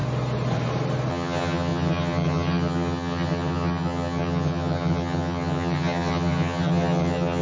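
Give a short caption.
Outboard boat motor running at a constant speed, a steady low drone, with water rushing and churning past the hull.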